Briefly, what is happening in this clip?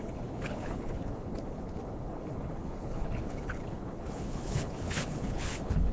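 Water sloshing against a small open boat's hull, with wind on the microphone.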